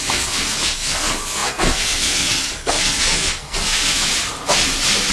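Thick-nap paint roller rolling PVA primer onto a textured ceiling: a wet, rasping hiss in back-and-forth strokes of about a second each, five in all, with short breaks as the roller changes direction.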